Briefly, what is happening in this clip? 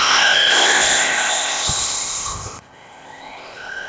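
Electric RC short-course trucks, one of them a Traxxas Slash, racing past at full throttle. The high whine of motors and gears rises as they come on.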